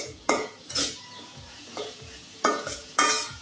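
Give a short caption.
Metal spatula scraping and clinking against a kadai, stirring onions and spice paste frying in oil, with a faint sizzle underneath.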